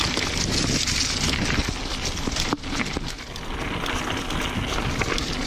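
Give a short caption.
Mountain bike running fast down a rough dirt trail, heard from an on-bike action camera.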